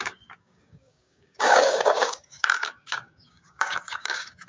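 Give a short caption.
Hard plastic bowls of a compartment snack tray clattering and clinking against each other and the tray as they are fitted into place, in irregular short knocks with a few brief ringing clinks.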